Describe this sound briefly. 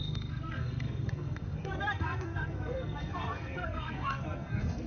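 Footballers shouting and calling to each other during play, in scattered short bursts, over a steady low rumble.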